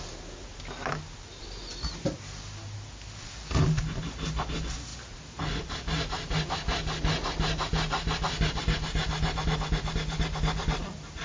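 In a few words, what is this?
pencil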